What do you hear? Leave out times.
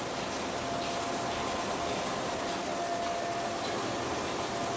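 Steady running noise of the machinery of a copper rod continuous casting and rolling line, with a constant low hum and a few held tones.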